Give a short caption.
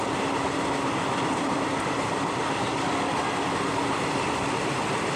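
Diesel passenger train running along the track, heard from inside a carriage with its windows open: a loud, steady noise of wheels on rails and running gear.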